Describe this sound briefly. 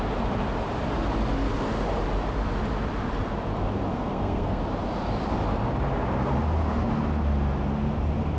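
City street traffic: a steady wash of car engines and tyre noise.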